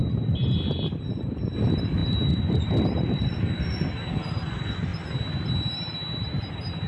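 Wind rushing over the microphone with the engine and tyre rumble of a moving motorbike. A short high beep sounds about half a second in.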